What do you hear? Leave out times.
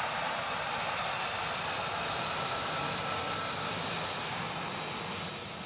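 F-35A Lightning II's Pratt & Whitney F135 turbofan as the jet rolls along the runway: a steady jet whine with a high whistling tone over a broad rush.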